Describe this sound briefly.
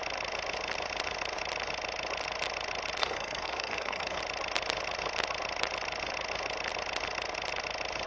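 Steady mechanical whirring hum made of several held tones, with frequent short clicks throughout.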